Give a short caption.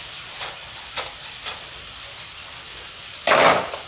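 Oil sizzling steadily as wheat-flour biscuits deep-fry in a kadai, with a wire skimmer clinking against the pan several times.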